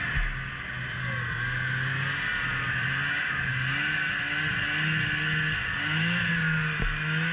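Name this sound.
snowmobile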